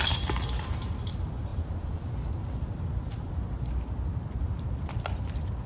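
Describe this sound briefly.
A putted disc hits the chains of a metal disc golf basket.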